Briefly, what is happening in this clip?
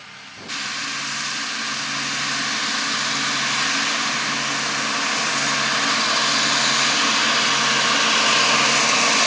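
John Deere 7290R tractor running with a KRM topper cutting grass.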